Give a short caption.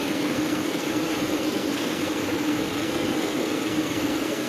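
Diamond saw blade of a Breton Huracan slab-cutting machine cutting a 12 mm ceramic slab under water spray: a loud, steady grinding hiss with a humming tone.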